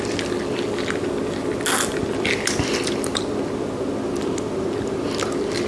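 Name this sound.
fizzy drink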